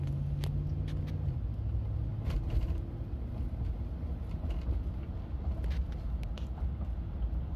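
Chevy 5.3-litre LS V8 running, heard from inside the truck's cab, with a steady low engine note that drops a little about one and a half seconds in as the revs ease from about 2,000 rpm toward 1,000 rpm. The sound cuts off abruptly near the end.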